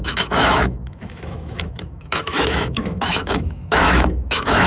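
Round chainsaw file rasping through a chain's cutter teeth in repeated hand strokes, with a short lull about half a second in: cleanup strokes sharpening the chain.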